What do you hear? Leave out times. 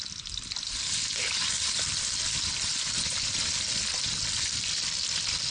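Potato strips frying in oil in a steel pan over a wood fire.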